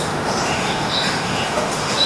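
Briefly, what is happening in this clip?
Bird calls.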